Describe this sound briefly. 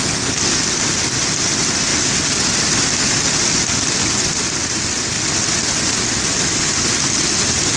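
Hail and rain falling steadily on a shingled roof and the street.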